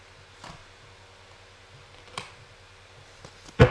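Tarot cards being handled on a table: a few soft taps, then near the end one sharp slap as a card is laid down.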